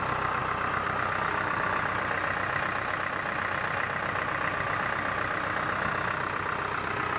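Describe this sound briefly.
New Holland T5050 tractor's four-cylinder diesel engine idling steadily.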